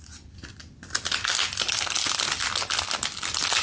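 Plastic cellophane wrapper of a football card cello pack crinkling and tearing as it is ripped open, starting about a second in.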